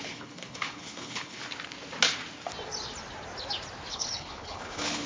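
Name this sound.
bird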